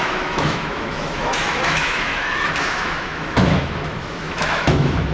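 Ice hockey play around the net, with a steady scrape and hiss of skates and sticks on the ice and two sharp, loud thuds about three and a half and five seconds in, as the puck or players hit the boards, net or pads.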